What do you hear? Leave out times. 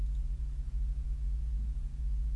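Steady low electrical hum with a stack of even overtones, unchanging throughout: mains hum picked up by the recording.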